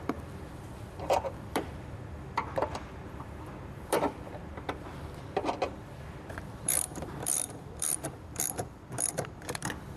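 Wrench tightening the nut on a car's jump-start post, over a cable eyelet: scattered metallic clicks, then a run of sharper clicks about two a second from about halfway through.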